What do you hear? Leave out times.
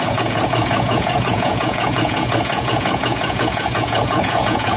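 HighTex 72008R extra-heavy-duty automatic sewing machine stitching a dense bar-tack through a doubled climbing rope.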